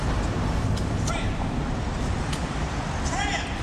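City street ambience: a steady low rumble of traffic, with brief snatches of passing voices about a second in and again near the end.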